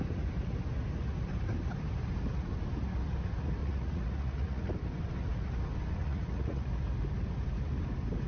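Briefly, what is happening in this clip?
Ram TRX's supercharged 6.2-litre Hemi V8, fitted with an S&B cold-air intake, heard from inside the cab under hard acceleration.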